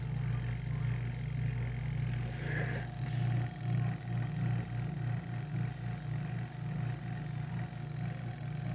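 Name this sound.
electric motor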